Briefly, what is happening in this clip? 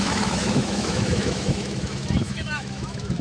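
Helicopter's rotor and turbine running steadily as it lifts off and flies away, loud and close, with a low steady hum beneath the noise.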